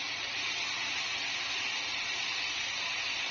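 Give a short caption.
Large vertical band sawmill running steadily, its blade ripping lengthwise through a teak log.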